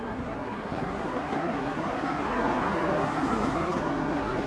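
City street traffic: a steady hiss of road noise from passing cars, swelling a little over the middle.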